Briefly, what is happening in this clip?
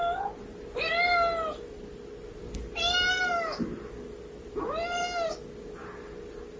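Kitten meowing repeatedly.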